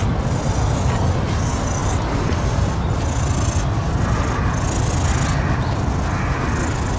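Soft rustling of a hand stroking a cat's fur, in repeated strokes about once a second, over a steady low outdoor background noise.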